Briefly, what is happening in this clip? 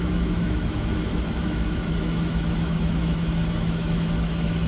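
Boeing 747-400 jet noise at close range: a steady whine and rumble with several steady tones.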